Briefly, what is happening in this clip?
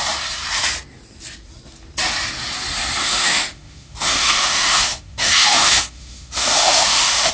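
Hand trowel scraping across wet cement as a fresh floor is smoothed.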